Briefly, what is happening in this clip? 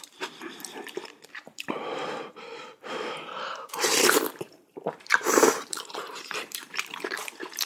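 Close-miked eating of spicy jjamppong noodle soup with kimchi.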